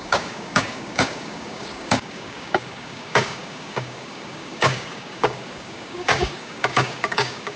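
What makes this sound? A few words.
chopping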